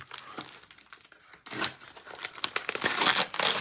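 A taped package being torn open by hand: packaging tearing and crinkling in irregular bursts, loudest in the second half.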